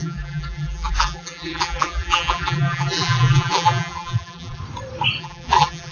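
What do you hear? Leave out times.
Small hand screwdriver turning a screw into a plastic toy boat: irregular light clicks and ticks of the tool and plastic parts being handled, over a faint low hum.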